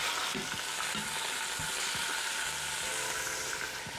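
Chicken thighs sizzling steadily in hot olive oil in an Instant Pot's stainless steel inner pot as they are browned and turned with tongs. The tongs click against the pot twice, about half a second and a second in.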